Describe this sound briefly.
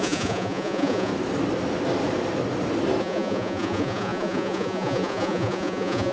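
Steady rumbling background noise.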